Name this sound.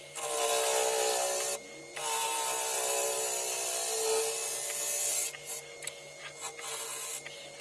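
wood lathe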